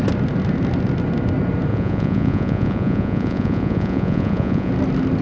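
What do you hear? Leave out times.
Airbus A320 cabin noise from a window seat over the wing on descent: a steady, loud rumble of engines and rushing air.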